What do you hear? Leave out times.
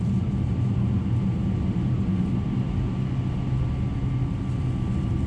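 Steady cabin noise inside a Boeing 777-300ER in flight or on the move, heard from a window seat: the drone of its GE90-115B jet engines and the airflow, a low steady hum with a faint high whine above it.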